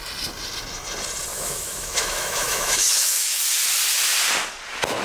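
Weco Big Block White firework rocket: the lit fuse sizzles and sputters, then the rocket motor ignites with a loud whooshing hiss about three seconds in as the rocket climbs. A single sharp crack comes near the end.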